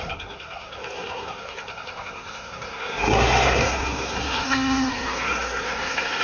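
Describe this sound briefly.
Farm tractor engine running, with a few short knocks.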